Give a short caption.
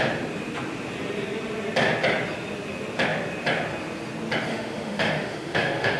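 Marker pen writing on a board.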